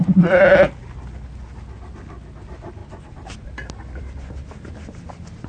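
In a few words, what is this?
sheep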